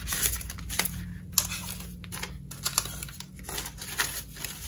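Clear plastic zip pocket crinkling and paper banknotes rustling as cash is pulled out of the pocket and fanned in the hands, in many short, irregular crackles.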